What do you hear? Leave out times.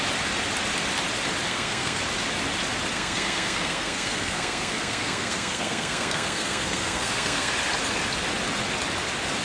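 Steady rain falling.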